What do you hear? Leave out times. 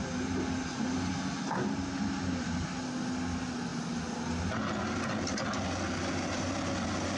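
Steady engine drone of an excavator running, a low rumble with a constant hum.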